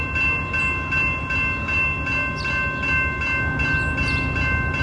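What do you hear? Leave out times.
Railroad grade-crossing warning bell ringing in a fast, steady pulse while the gates are down. Under it, the rumble of a passing Amtrak Downeaster train.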